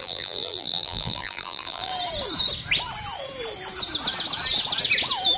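A long, shrill human whistle held on one high note with warbling trills, broken briefly about three seconds in and then picked up again. This is a pigeon keeper whistling to a flock in flight.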